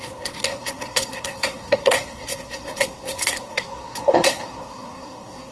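A hand tool cutting the end out of an aluminium drink can: a run of sharp, irregular clicks at a few per second, with one louder snap about four seconds in. This cut is the kind that leaves a small burr on the rim.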